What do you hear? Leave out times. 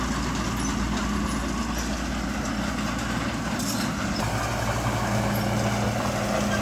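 Diesel engines of heavy earthmoving machinery running. The engine hum shifts between steady levels several times, with a few sharp clicks.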